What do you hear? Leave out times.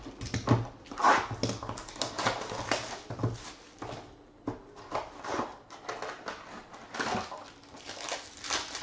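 Trading card packs being torn open and the cards handled: wrappers crinkling, cards sliding and slapping onto stacks, and cardboard being handled. It comes as a string of short rustles and clicks.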